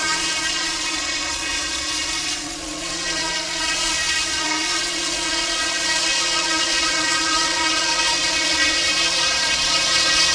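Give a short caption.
Motor whine and rotor buzz of a small electric RC scale UH-60 Black Hawk helicopter (YXZNRC F09-S) in flight: a steady high whine made of many stacked tones.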